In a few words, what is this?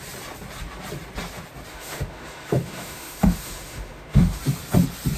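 trash bin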